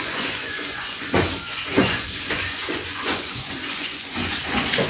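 Breaded pork cutlets (tonkatsu) deep-frying in oil: a steady sizzling hiss with scattered faint pops.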